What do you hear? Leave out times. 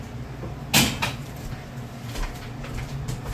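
Clear slime being stretched, folded and squished by hand close to the microphone: a string of irregular sticky crackles and squelches, a few of them sharp and loud.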